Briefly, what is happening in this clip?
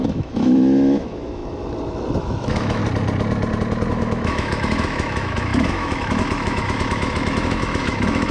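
Dirt bike engine revving up and down under throttle as it is ridden, its pitch rising and falling.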